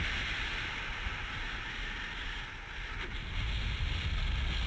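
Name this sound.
wind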